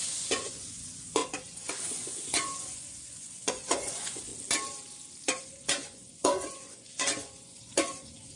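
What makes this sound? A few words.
frying pan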